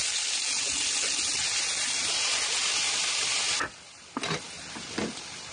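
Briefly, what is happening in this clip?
Sliced shallots and curry leaves sizzling in hot oil in a metal frying pan, a steady hiss in several stretches. In the quieter gaps, a spoon clicks and scrapes against the pan as the mixture is stirred.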